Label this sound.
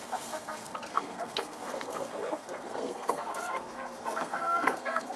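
chicken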